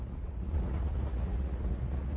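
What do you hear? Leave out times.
Heavy wind rush on the microphone of a camera mounted on a Honda ST1100 Pan European at track speed, with the bike's engine running underneath.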